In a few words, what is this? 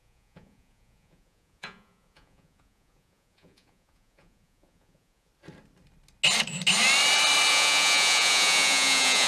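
cordless drill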